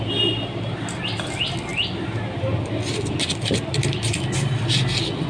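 A few short bird chirps in the background. A little later comes a cluster of light clicks and a thump as a spoon tips brown country-sugar granules into a small glass jar of rose petals.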